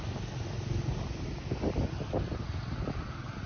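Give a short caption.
Motorcycle engine running steadily.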